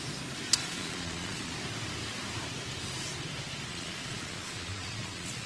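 Steady outdoor hiss with no clear tone, and a single sharp click about half a second in.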